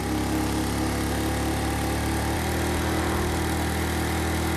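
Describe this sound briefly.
A vehicle engine running steadily while driving along.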